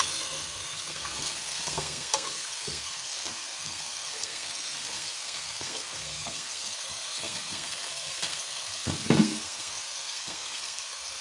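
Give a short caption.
Cubed tinda frying with a steady sizzle in onion-tomato masala in an aluminium pot, stirred with a plastic slotted spatula that scrapes and knocks against the pot now and then.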